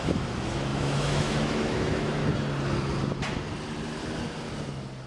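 Steady street noise with the low hum of an idling or slow-moving motor vehicle engine and some wind on the microphone, a single sharp click about three and a half seconds in, fading out near the end.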